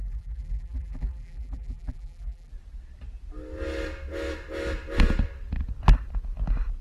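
Narrow-gauge steam locomotive whistle blowing about four short blasts a little past the middle, a chord of several pitches, over the low rumble of the moving train. Two loud sharp knocks follow just after the whistle.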